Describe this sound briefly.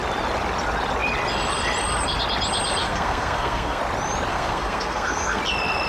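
Wild birds chirping and whistling with short sweeping notes, with two brief rapid trills, over a steady outdoor hiss and rumble picked up by a nest-cam microphone.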